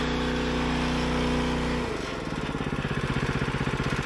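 Harbor Freight 2-inch 212cc gasoline semi-trash water pump's single-cylinder engine running steadily while pumping against closed hoses with no water moving. About halfway through it drops to a slower, evenly pulsing idle.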